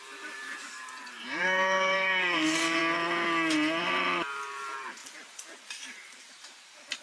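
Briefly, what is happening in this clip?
A cow mooing.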